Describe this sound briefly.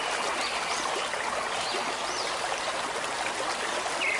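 Steady rush of a flowing stream.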